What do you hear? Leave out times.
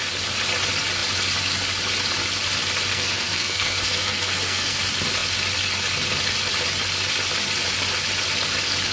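A whole tilapia frying in hot oil in a pan: a steady sizzle.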